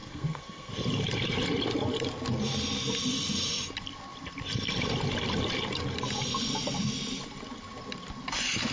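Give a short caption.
Scuba diver breathing through a regulator, heard underwater.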